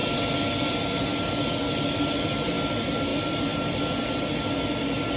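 Air compressor running with a steady mechanical hum and hiss, a thin high tone held throughout.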